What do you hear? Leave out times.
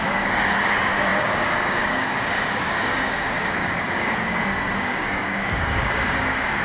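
Ice rink ambience during hockey play.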